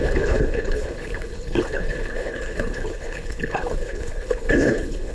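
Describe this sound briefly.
Underwater ambience picked up by a submerged camera.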